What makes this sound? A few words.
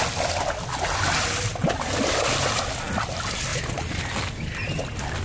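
water splashing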